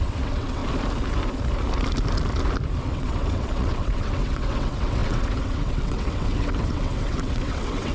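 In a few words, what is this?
wind noise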